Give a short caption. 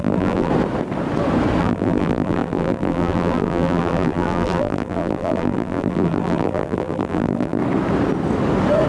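Distant aerial fireworks display going off without pause: a dense, continuous run of bangs and crackles.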